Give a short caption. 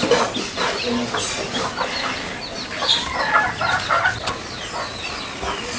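Chickens clucking with short chirping calls throughout, mixed with a few soft scrapes of a knife paring the skin off a pointed gourd.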